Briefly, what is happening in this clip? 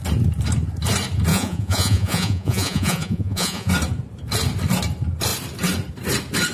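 Foot-step power generator's spring-loaded steel plate being pressed down repeatedly, driving its rack and pinion and spur gears.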